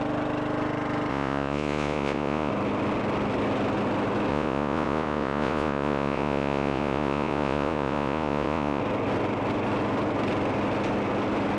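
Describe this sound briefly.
12 hp Bolens lawn tractor engine running loud and steady, heard from the hood.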